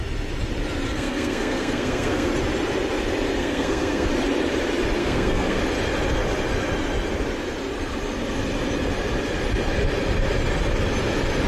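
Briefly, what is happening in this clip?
A freight train's high-sided open wagons rolling past close by: a steady, continuous rumble of steel wheels on the rails.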